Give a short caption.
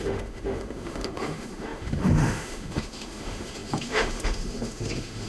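Gasoline pouring from a plastic gas can into a motorcycle's fuel tank, a steady filling sound.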